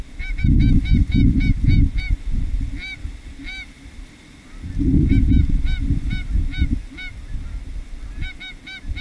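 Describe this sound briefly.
Canada geese honking: short honks repeated in quick runs, with pauses between the runs.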